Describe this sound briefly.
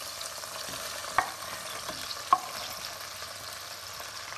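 Cherry tomatoes frying in olive oil in a terracotta pot, a steady sizzle. Scattered knocks and clicks come as chopped vegetables are scraped off a wooden cutting board with a knife into the pot.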